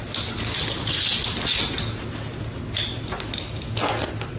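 Scattered light clicks, taps and short scraping rustles of plastic toy food and utensils being handled.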